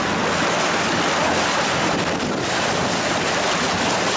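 Steady rush of sea water and wind around a tour boat under way on a choppy sea, with wind buffeting the microphone.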